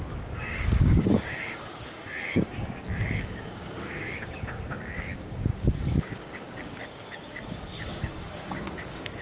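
A run of about six short animal calls, a little over half a second apart, with a few low thumps; the loudest thumps come about half a second in and about five and a half seconds in.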